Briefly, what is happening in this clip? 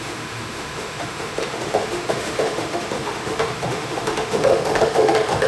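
Egyptian Mau kitten running in a homemade cat exercise wheel: a quick, uneven patter of paws on the wheel's curved track.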